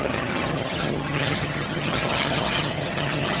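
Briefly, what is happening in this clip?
Propeller engines of a Nord 3202 trainer and a Cri-Cri micro twin flying past together in formation: a steady droning whose pitch slowly sweeps down and back up as the aircraft pass.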